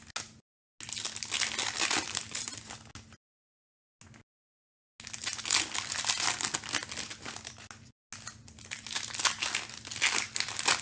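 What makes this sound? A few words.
foil wrapper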